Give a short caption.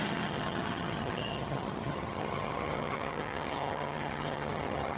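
Motor vehicles driving past, their engine and road noise swelling and fading several times.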